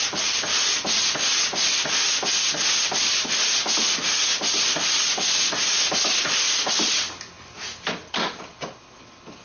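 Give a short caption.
Hand sanding the edges of a Lyptus hardwood board with a wooden sanding block loaded with VSM Vitex 120-grit E-weight paper. The block moves in rapid, even back-and-forth strokes, with a few short pauses between runs.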